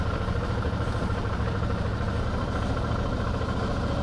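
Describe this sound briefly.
Suzuki V-Strom motorcycle's V-twin engine running steadily at low speed on a dirt road, heard from on the bike itself.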